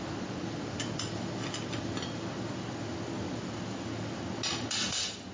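Aluminium cooking pot and its metal lid clinking as they are handled: a few light clicks, then three sharp metallic clinks in quick succession about four and a half seconds in, over a steady background hum.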